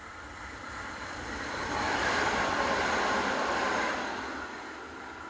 Soundscapes > Urban
A Tram driving by at high speed in Hervanta/Hallila, Tampere. Some car traffic or wind may be heard in the background. The sound was recorded using a Samsung Galaxy A25 phone